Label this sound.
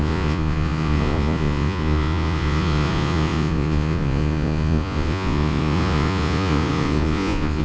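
snowmobile engine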